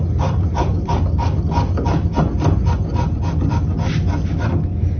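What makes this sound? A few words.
drawknife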